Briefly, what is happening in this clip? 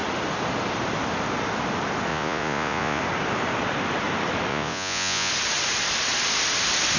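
Steady, even rushing noise of ocean surf and wind.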